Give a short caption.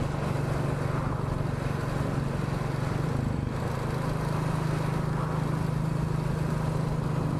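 Royal Enfield Classic 350's single-cylinder engine running through a Hitchcock's de-cat exhaust pipe, holding a steady, unchanging note as the bike is ridden.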